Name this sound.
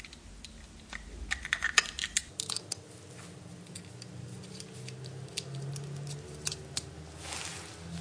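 battery handling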